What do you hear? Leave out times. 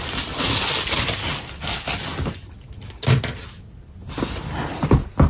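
A long cardboard kit box handled on a tabletop.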